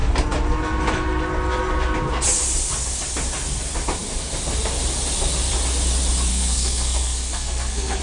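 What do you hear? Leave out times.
On board a steam-hauled passenger train.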